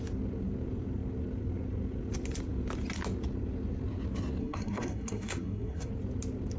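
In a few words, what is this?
humidor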